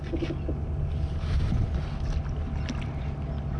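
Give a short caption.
A steady low engine hum, with a few faint ticks over it.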